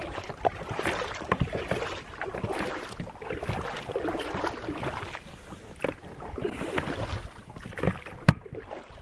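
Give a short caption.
Oars of a small inflatable dinghy being rowed.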